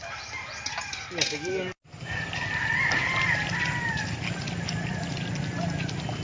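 A rooster crowing once in one long call about three seconds in, over a steady low hum, with faint voices in the first two seconds before a brief drop-out.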